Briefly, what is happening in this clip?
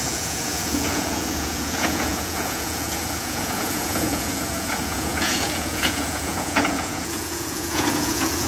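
Hyundai 210 crawler excavator's diesel engine running steadily under hydraulic load as the machine swings and works its bucket.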